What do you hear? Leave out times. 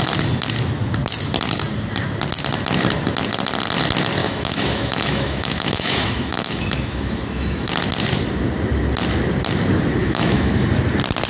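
Ground firework burning on concrete, crackling continuously with a dense, irregular run of small sharp pops and fizzing sparks.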